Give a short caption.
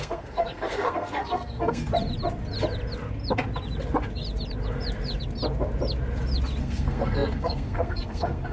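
Three-day-old chicks peeping constantly in short, quickly falling cheeps, with a black İspenç broody hen clucking among them.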